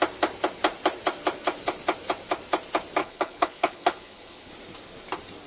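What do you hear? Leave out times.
Large knife chopping green peppers on a wooden cutting board.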